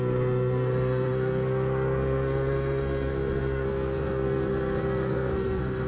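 A sport motorcycle's engine running steadily while being ridden at road speed, with wind and road noise; its pitch rises slightly about halfway through and then eases back.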